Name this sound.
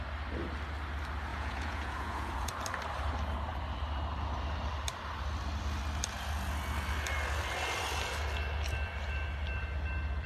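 train horn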